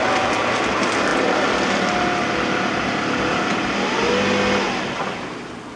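Silver Toyota RAV4 pulling slowly into a driveway and coming to a stop, its engine running steadily, the sound dying away about four and a half seconds in.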